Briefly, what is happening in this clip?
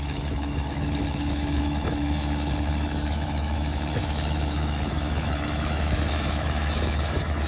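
Diesel tractor engine running steadily under heavy load, pulling an overloaded sugarcane trolley, with a low drone that holds one speed and no clear revving.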